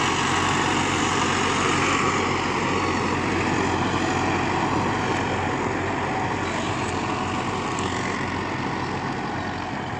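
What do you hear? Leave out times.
Massey Ferguson 385 tractor's diesel engine running steadily under load while pulling a rotary tiller through the soil.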